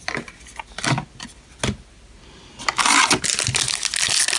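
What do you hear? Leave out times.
A few faint scattered clicks.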